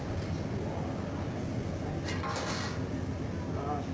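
Metal spatula clattering on a steel teppanyaki griddle: a brief, loud run of clinks about two and a half seconds in, over steady restaurant noise with voices in the background.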